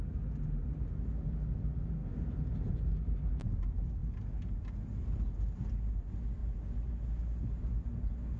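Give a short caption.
VW Transporter T4 van on the move, heard from inside the cab.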